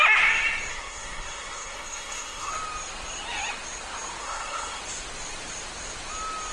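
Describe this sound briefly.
A single green-winged macaw giving harsh flight calls at medium distance.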